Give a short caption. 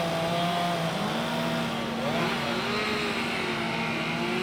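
Several two-stroke chainsaws running at once, their engines rising and falling in pitch as they rev and cut, over a steady low engine hum.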